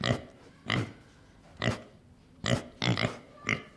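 Domestic pigs grunting: a series of about seven short grunts, two of them in quick succession a little after three seconds in.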